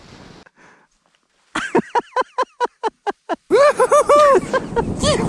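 A man laughing hard: a quick run of about ten short 'ha's, then longer drawn-out laughs that rise and fall in pitch. Before that comes a faint rush of wind or sliding snow.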